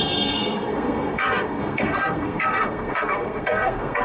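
Metal spatula clanking against a large iron griddle as pav bhaji is worked on it: sharp ringing strikes at an uneven pace of about two to three a second, starting about a third of the way in, over a steady background hiss.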